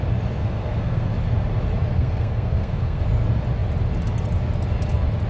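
Steady low rumble inside a car's cabin as it rolls slowly along a dirt road, engine and tyres on the dirt, with a few faint high clicks about three and a half to four and a half seconds in.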